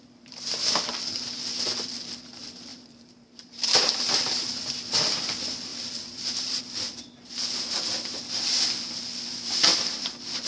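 Plastic shopping bags rustling and crinkling as they are handled and rummaged through, in irregular fits and starts that get much louder about three and a half seconds in.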